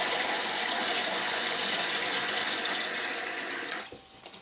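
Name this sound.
running water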